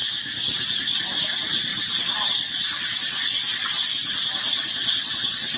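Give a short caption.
Steady high-pitched outdoor hiss.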